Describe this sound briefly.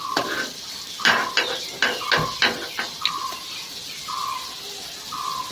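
A metal spoon clinks against a small saucepan as food is stirred in boiling water.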